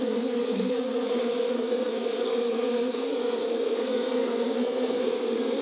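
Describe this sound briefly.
Recorded buzzing of an angry bee swarm, played as an alarm by an elephant-detection system to drive the elephant away. The buzz is steady and dense.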